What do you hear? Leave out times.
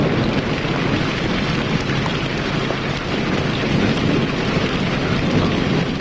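A low rumble of thunder.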